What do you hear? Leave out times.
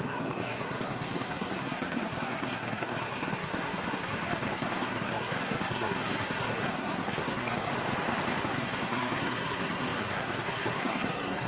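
Motorcycle engine running steadily on the move, under a constant rush of wind and road noise.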